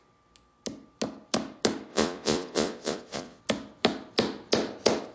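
A hammer striking in a quick, even series of about fourteen blows, roughly three a second. The blows start about half a second in and stop near the end.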